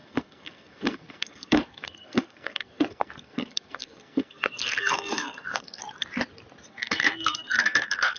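Close-miked mouth-eating sounds: separate wet lip smacks and clicks for the first half, then a dense run of crunching and chewing that gets louder near the end.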